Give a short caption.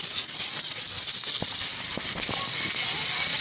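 Small DC gear motors of a homemade toy truck running with a steady high whine, with light plastic clicks and rattles from the truck rolling over concrete.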